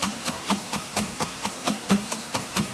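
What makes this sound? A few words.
felting needle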